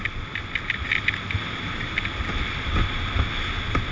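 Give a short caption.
Dog sled gliding over a packed snow trail: a steady scraping hiss from the runners.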